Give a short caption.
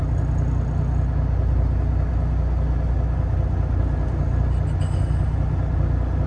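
Inside the cab of a 2024 Kenworth T680 semi truck while driving: a steady low engine rumble with road noise.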